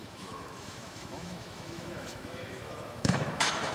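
A football struck hard in a penalty kick, a single sharp thud about three seconds in after a quiet pause with faint voices, followed a moment later by a second, weaker knock.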